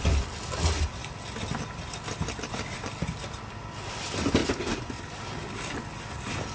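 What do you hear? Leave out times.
Roof tear-off work: old asphalt shingles being scraped and pried loose, with irregular knocks, scrapes and debris clattering, over a steady engine hum.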